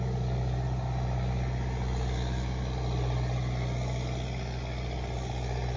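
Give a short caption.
Backhoe loader's diesel engine running steadily at a low, even note.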